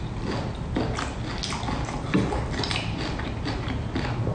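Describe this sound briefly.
Close-up chewing and wet mouth clicks of someone eating pan-fried dumplings dipped in chili sauce, in irregular clusters of short sounds.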